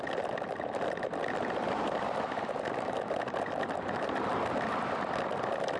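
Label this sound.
wind noise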